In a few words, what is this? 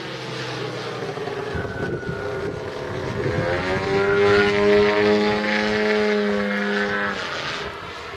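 model airplane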